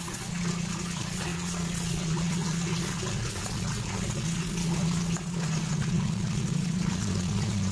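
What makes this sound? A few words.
water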